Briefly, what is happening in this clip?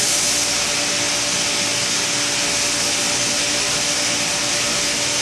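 Automatic rotary card press laminator running.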